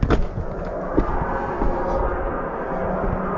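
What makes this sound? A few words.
footsteps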